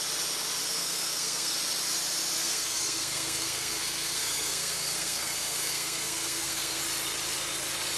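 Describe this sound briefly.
Portable bandsaw sawmill's engine running steadily.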